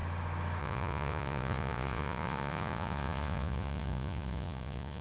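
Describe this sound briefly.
Case IH Magnum tractor's six-cylinder diesel running steadily under load while it pulls a rotary hoe through dry soil, with a rushing noise that swells and fades in three stretches.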